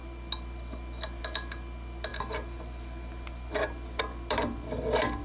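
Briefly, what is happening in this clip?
Scattered light metal clicks and taps as a small router bit is handled and fitted into a CNC spindle's collet and the collet nut is worked by hand.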